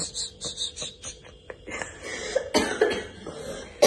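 A person coughing in a few short, sharp bursts, the loudest near the end, with light clicks and handling noise before them.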